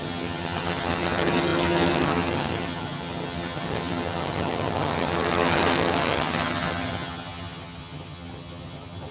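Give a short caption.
Small waves breaking and washing up a sandy beach.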